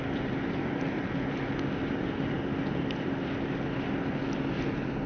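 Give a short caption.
Wood fire burning in a metal fire pit: a steady, even rush of noise with a constant low hum running under it, and a few faint crackles.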